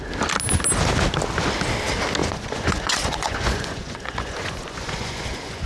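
Footsteps crunching through dry grass and brush, with a series of sharp clicks and rattles of carried gear, a couple ringing briefly like metal about half a second in.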